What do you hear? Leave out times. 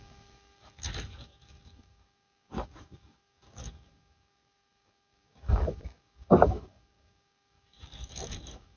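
Handling noise while reeling in a hooked fish on a kayak.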